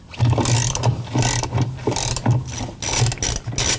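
Socket ratchet clicking through a quick run of short back-and-forth strokes as it unscrews the bolt that holds a top-load washer's agitator.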